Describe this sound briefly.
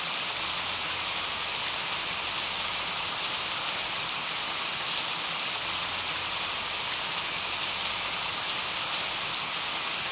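Steady rain falling: an even hiss of rain with faint scattered drop ticks.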